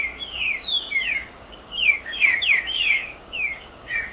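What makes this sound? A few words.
songbird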